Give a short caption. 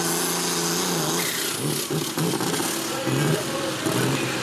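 Turbocharged diesel engine of a light pro stock pulling tractor running flat out under load as it drags the weight sled, a steady high-revving drone.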